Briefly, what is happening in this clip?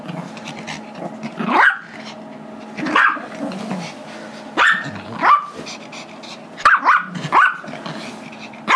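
Small Chihuahua–Yorkie mix barking sharp, high barks over and over at another dog that holds the squeaky toy he wants.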